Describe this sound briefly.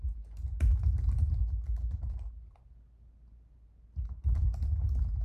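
Typing on a computer keyboard: rapid keystrokes in three runs.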